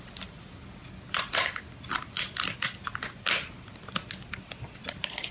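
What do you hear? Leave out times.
Plastic candy packet crinkling and tearing as it is worked open by hand: a run of sharp, irregular crackles.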